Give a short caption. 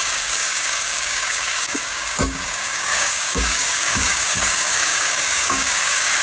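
Chopped spinach sautéing in hot oil in a stainless steel pot, with a steady sizzling hiss.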